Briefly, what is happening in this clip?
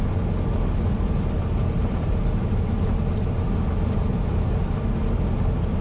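Heavy truck driving at a steady speed: a constant low engine drone and road rumble, with a faint steady whine over it.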